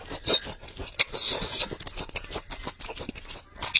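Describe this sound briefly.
Close-miked chewing of crunchy lotus root slices: a rapid run of crunches, clicks and wet mouth sounds.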